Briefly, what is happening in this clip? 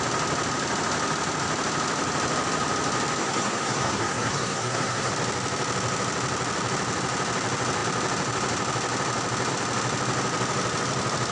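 Alliance 17-head computerized embroidery machine running, its needles stitching in a fast, even clatter over a steady high hum.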